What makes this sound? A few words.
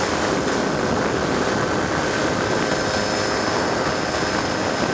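helicopter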